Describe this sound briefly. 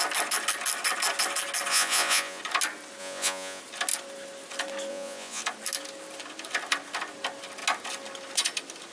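Metal parts clinking as a wheel hub is fitted onto an axle spindle.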